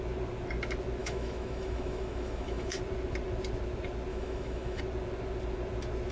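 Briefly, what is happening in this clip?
Small, scattered clicks and taps of a screwdriver, screw and washer against a record player's tonearm head as the cartridge mounting screw is fitted, over a steady hum.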